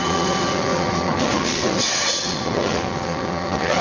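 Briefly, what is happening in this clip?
5-axis CNC milling machine running with coolant spraying, starting to mill a 303 stainless steel putter head.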